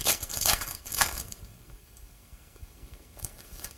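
A foil trading-card pack being torn open, crackly tearing and crinkling of the wrapper that stops about one and a half seconds in. A few faint rustles follow near the end.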